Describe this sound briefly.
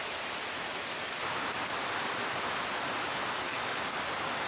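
Steady heavy rain falling on garden tree leaves and the ground.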